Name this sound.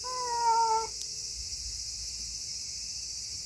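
cat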